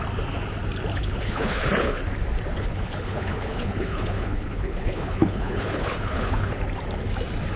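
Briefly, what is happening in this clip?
Seaside ambience on a sandy beach: small waves washing at the shoreline over a steady low rumble.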